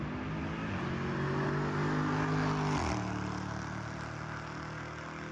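Car engine running hard at high revs, then the throttle is lifted about three seconds in and it drops to lower, steadier revs.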